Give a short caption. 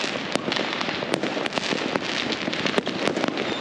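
Dense, continuous crackling and popping of many fireworks and firecrackers going off at once all around, with no single blast standing out.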